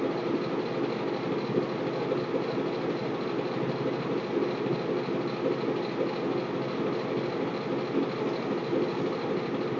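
Steady low background rumble, even in level, with no distinct events.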